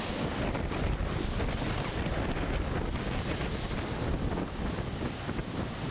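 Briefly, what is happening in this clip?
Rough sea surf breaking on a rocky shore: a continuous, unbroken rush of waves. Strong wind buffets the microphone throughout.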